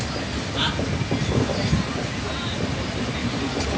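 Steady rumble of a moving LHB passenger coach's wheels running on the rails, heard from aboard the train.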